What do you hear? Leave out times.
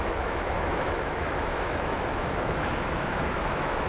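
ANA Boeing 787-9's Rolls-Royce Trent 1000 turbofans at takeoff power as the jet rolls away down the runway: a loud, steady jet roar with a deep rumble.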